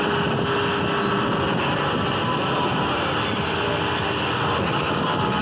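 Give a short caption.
Motorboat under way: its engine running steadily, mixed with wind rushing over the microphone.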